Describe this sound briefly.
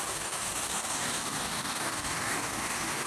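Steady rushing hiss of a waterfall, water pouring over a rock ledge and down a rocky stream bed, with a few soft low bumps.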